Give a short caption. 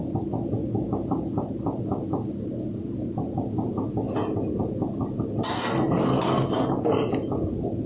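Spatula tossing and scraping cooked chowmein noodles in an aluminium kadhai.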